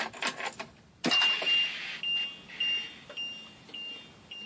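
A few clicks as the ignition key is switched on, then a dashboard warning chime beeping evenly, a little under twice a second.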